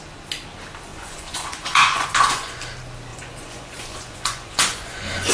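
A whole boiled chicken pulled apart by hand: wet tearing of skin and meat with scattered sharp snaps of joints and bone. The sharpest snap comes about one and a half seconds in.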